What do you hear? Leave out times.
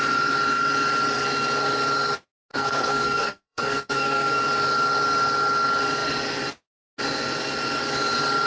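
Electric mixer running steadily as it beats cream, a constant motor whine. The sound drops out to silence for a moment several times.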